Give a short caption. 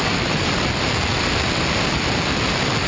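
Steady rushing wind noise from the airflow over a wing-mounted camera on a Cessna 162 Skycatcher in flight, unbroken as the plane comes down to the runway.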